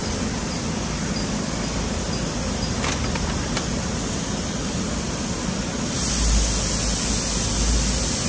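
Gravity-feed paint spray gun hissing steadily as it sprays paint onto a masked brake caliper. About six seconds in, the hiss gets louder and brighter, with a stronger low rumble under it.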